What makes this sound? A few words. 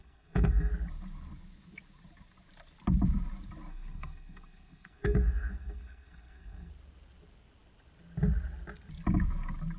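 canoe paddle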